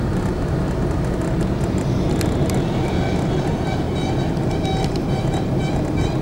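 Steady road and engine rumble of a moving car, heard from inside the cabin, with surrounding traffic. About three seconds in, a high beeping repeats rapidly for a few seconds.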